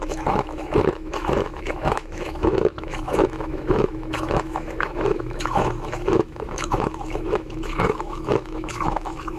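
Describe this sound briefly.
Ice being bitten and crunched close to the microphone: small frozen rounds from a honeycomb ice mould cracking and grinding between the teeth in a dense run of sharp crunches. A steady low hum runs underneath.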